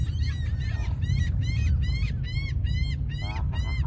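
A bird calling over and over, a rapid series of short arched notes about three a second, louder from about a second in, over a steady low rumble.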